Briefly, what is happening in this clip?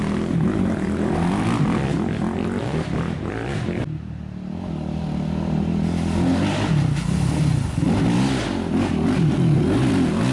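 Racing quad (ATV) engines revving and accelerating along a dirt trail, pitch rising and falling with the throttle, with a few short dips in loudness.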